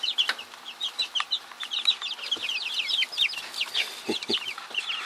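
A group of young chickens peeping: many short, high chirps, several a second, overlapping one another.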